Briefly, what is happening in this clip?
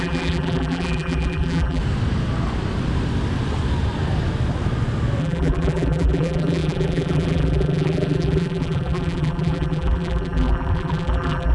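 Steady street traffic: engines running and passing in a continuous low rumble.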